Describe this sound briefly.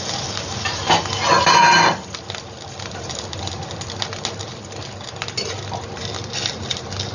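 Rice-coconut pancake batter sizzling in an oiled wok under a steel bowl, with scattered sharp metallic clinks and clatter of the steel bowl against the wok.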